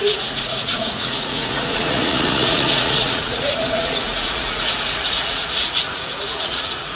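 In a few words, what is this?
sanding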